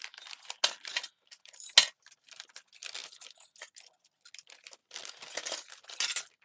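Metal skeleton key charms clinking and jangling against each other as they are pushed around in a pile, with sharp clinks about 0.5 and 1.5 seconds in. Near the end a plastic bag rustles among the keys.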